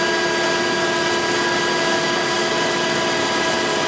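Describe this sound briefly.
Aircraft engine noise heard from on board.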